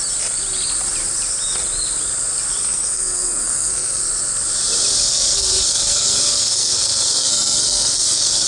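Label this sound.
insects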